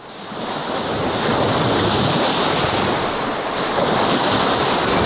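Ocean surf breaking and washing up a beach, a steady rush of waves that fades in over the first second and swells and eases in slow surges.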